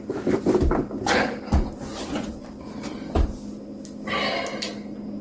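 Scattered light knocks and clunks of garbage-disposal mounting parts and hand tools being handled and set down on the floor of a sink base cabinet, with a short scrape a little past the middle.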